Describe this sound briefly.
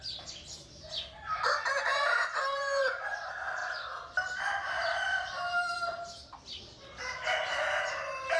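Vietnamese gà tre bantam roosters crowing again and again, long crows following one another with shorter calls between.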